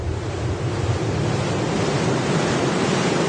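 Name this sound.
rushing noise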